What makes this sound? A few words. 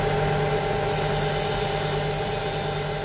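electric motor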